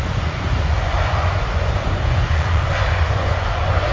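Business jet's turbofan engines running: a steady low rumble, with a jet roar that builds in the middle range and is loudest near the end.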